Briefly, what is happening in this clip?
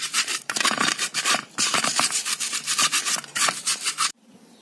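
Stone pestle grinding garlic and candlenuts in a stone mortar (Indonesian cobek and ulekan).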